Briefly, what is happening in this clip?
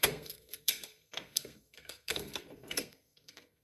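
Irregular clicking and knocking.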